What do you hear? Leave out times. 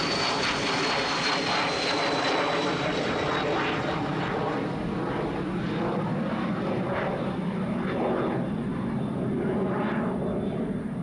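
Twin turbofan engines of a Cessna Citation Ultra business jet running at climb power as it passes overhead and moves away.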